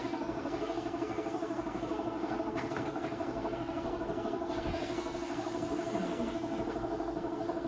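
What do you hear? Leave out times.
A steady mechanical drone with a fast pulsing flutter, like a small engine running at an even speed, continuing without change.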